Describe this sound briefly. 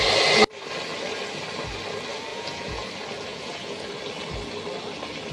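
Hot ghee and fried cashew nuts poured into the pot of coconut-milk payasam, sizzling loudly.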